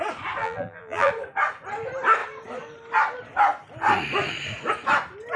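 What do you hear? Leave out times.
Dogs barking over and over, in short barks following one another in quick succession.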